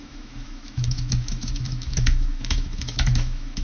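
Typing on a computer keyboard: a quick, irregular run of key clicks that starts about a second in.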